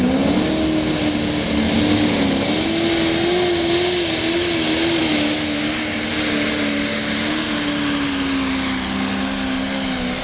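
Modified diesel pulling tractor's engine held at full throttle under load while pulling the sled: a steady, high-revving drone that steps up about half a second in, wavers slightly, then sags gradually in pitch toward the end.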